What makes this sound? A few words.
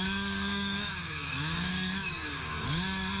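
chainsaw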